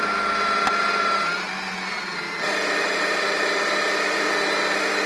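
Bosch drill press running, its 12 mm bit cutting a hole through a thin metal plate. It makes a steady machine hum that dips a little and comes back louder about a third of the way in as the bit bites.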